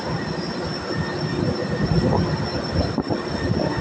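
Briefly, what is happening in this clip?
Drilling rig machinery running with loud, steady noise and a constant high-pitched whine.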